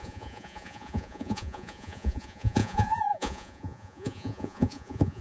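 Hunting dogs moving about inside an aluminium diamond-plate dog box, their feet and bodies knocking and clattering on the metal, with one short dog whine about three seconds in.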